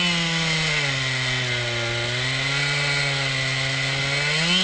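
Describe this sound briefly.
Two-stroke chainsaw revving up and cutting into an oak trunk, its engine note dipping and recovering as it labours in the cut.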